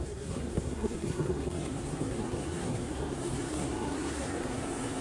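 A small boat's outboard motor running steadily at cruising speed, over a steady rush of wind and water.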